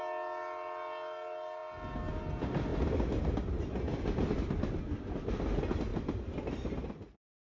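A train horn holds a steady chord for about two seconds. It gives way to the rumble and clatter of a train running on rails, which cuts off suddenly near the end.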